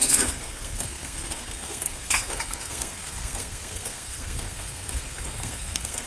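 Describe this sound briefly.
Steady patter of rain.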